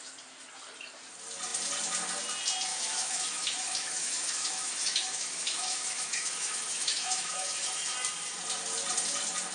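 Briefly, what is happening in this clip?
Shower running.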